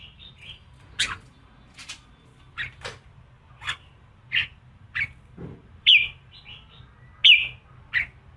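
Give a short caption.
Red-whiskered bulbul calling in the fired-up 'giọng kình' style used to provoke male bulbuls.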